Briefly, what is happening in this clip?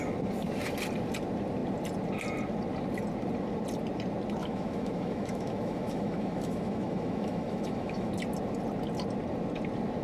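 Steady low hum inside a stationary car's cabin. A few brief clicks and small handling noises break it now and then.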